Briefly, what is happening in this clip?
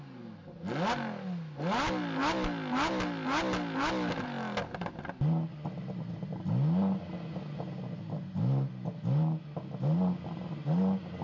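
Lamborghini Huracán Performante's 5.2-litre V10 revved again and again, pitch shooting up and sliding back down, with crackles and pops from the exhaust.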